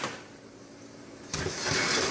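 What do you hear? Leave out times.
Metal cake pans being lifted out of an oven and set down on a glass-top range.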